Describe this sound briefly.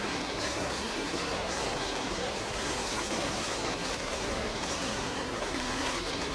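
Freight train cars rolling past close by: a steady, loud rumble with the clatter of steel wheels on the rails, unchanging in level throughout.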